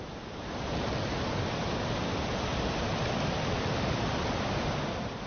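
Steady, loud rushing noise with no pitch, swelling about half a second in and then holding level.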